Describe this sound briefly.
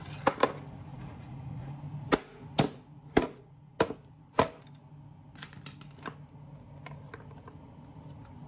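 Particleboard speaker cabinet cracking and snapping as its top panel is torn open by hand.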